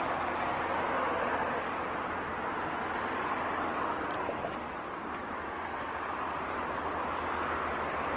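Steady road traffic noise: cars on a street making an even rush with no sharp events.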